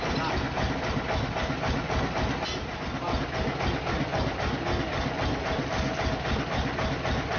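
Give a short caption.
Sawmill's engine running steadily at idle with a fast, even low pulsing.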